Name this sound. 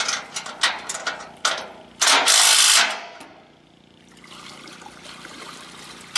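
impact driver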